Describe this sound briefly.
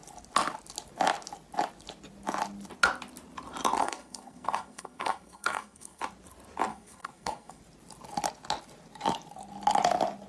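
A block of Vasilpolye chalk coated in wet chalk paste being bitten and chewed.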